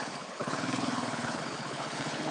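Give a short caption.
A motor vehicle's engine passing by.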